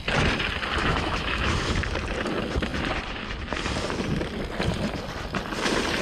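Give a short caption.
Mountain bike riding down a rocky dirt trail: tyres rolling over rocks, dirt and leaves, with frequent knocks and rattles from the bike, and wind rumbling on the microphone.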